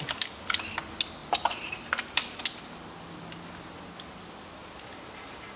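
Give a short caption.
A ratchet wrench clicking in about five quick runs of rapid ticks, with pauses between. It is working a 16 mm spark plug socket to unscrew the spark plugs.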